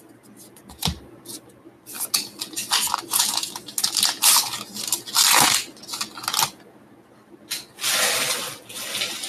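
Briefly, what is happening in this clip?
Baseball card pack wrapper being torn open and crinkled.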